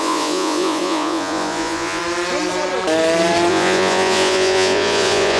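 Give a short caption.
Several two-stroke racing kart engines revving high, their pitch rising and falling as they brake and accelerate through corners and pass.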